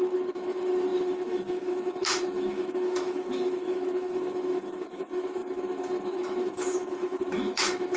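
A light switch clicked twice, about five and a half seconds apart, turning the LED bulb on and then off again, over a steady low hum.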